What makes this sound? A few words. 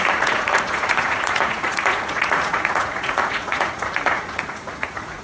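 applause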